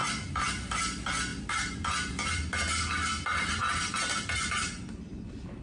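Metal spatula scraping and tapping around a frying pan in quick repeated strokes, about three a second, stopping about four and a half seconds in.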